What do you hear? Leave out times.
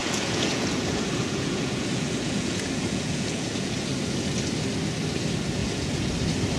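Steady hiss of rain on wet ground.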